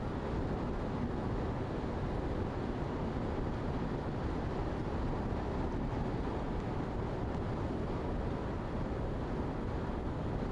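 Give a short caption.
Steady road and engine noise heard inside a car's cabin while it drives at highway speed.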